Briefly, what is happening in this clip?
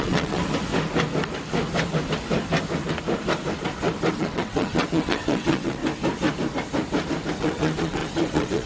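Small tank steam locomotive starting away with a train of coaches: steam hissing from the open cylinder drain cocks.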